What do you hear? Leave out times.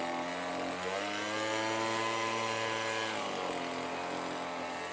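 Petrol two-stroke engine, converted from a grass cutter, running an RC aeroplane's propeller in flight. Its pitch rises and falls several times with throttle and the plane's passes.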